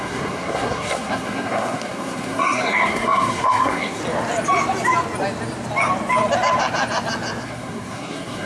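A dog whining and yipping: a run of short, high cries between about two and a half and seven and a half seconds in, over crowd chatter.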